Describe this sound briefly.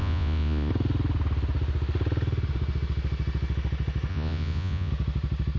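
ATV engine running under throttle.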